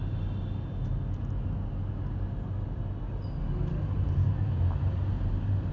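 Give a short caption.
Handheld masher rubbing and scraping custard apple pulp against a stainless steel mesh strainer, separating the seeds, heard as a steady low rumbling rub.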